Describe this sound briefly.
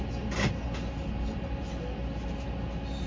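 Odakyu Romancecar limited express train running, heard from inside the passenger car: a steady low rumble, with a few sharp clicks and knocks as the wheels cross rail joints and points.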